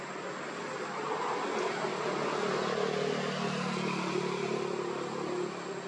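A motor engine hums steadily, growing louder through the middle and easing off near the end, over a steady thin high-pitched whine.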